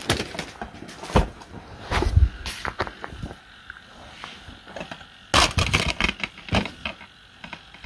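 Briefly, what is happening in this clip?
Handling noise.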